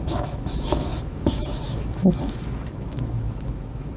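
Chalk scratching on a blackboard as words are written and circled, the strokes busiest in the first two seconds and fainter after. About two seconds in there is a single short vocal sound.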